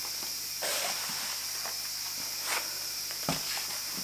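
Kitchen handling of a sheet of pre-rolled puff pastry on its backing paper: a paper rustle about half a second in, a few light ticks and a short knock a little past halfway, over a steady background hiss.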